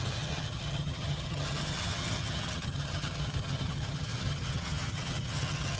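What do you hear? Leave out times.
Ducati Monster 696 air-cooled L-twin motorcycle engine running at freeway speed, heard from a car pacing alongside. Its note wavers slightly under a loud, steady low rumble of wind and road noise.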